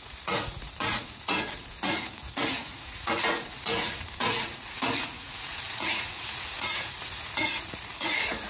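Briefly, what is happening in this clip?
Metal griddle spatulas scraping, chopping and pushing fried rice across a hot flat-top griddle in a quick, irregular run of strokes, over the steady sizzle of the rice frying in garlic butter.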